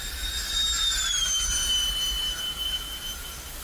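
ParkZone Habu electric ducted-fan jet flying past, its high fan whine dropping in pitch about one and a half seconds in as it goes by. Low wind buffeting on the microphone throughout.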